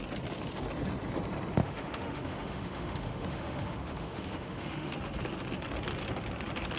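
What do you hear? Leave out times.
Steady rushing noise of a muddy flash-flood torrent pouring down a street.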